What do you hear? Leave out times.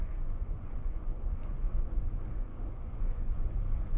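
Wind buffeting the bike-mounted camera's microphone while riding, a loud, steady low rumble.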